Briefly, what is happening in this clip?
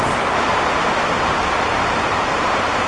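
Heavy rain pouring steadily on a garage roof during a thunderstorm: a loud, even hiss with no breaks.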